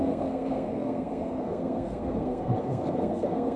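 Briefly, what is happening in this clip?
Steady rushing road and wind noise from a moving bicycle ride: tyres rolling on the road and air buffeting the microphone.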